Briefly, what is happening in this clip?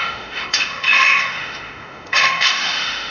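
Metal clinks and clanks as a bolt and fittings are handled against a metal slackline frame and pushed through the slackline's sewn end loop.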